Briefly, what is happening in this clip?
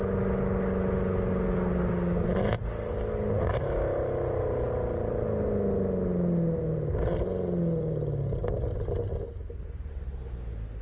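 Car engine running at steady revs.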